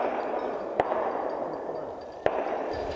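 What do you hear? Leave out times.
Three shotgun shots fired at a flushed pheasant.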